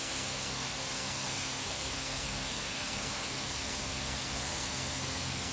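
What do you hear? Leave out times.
SATAjet 5000 RP spray gun with a 1.3 nozzle spraying paint.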